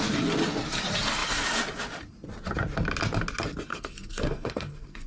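Late 2014 Mac mini logic board sliding out of its aluminium case: a continuous scraping rush for about two and a half seconds, then a run of light clicks and knocks as the board comes free.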